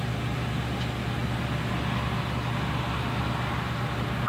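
Steady low hum of an idling vehicle engine, with one short high-pitched squeak near the end.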